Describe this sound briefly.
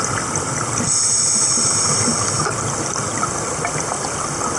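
Scuba regulator breathing underwater.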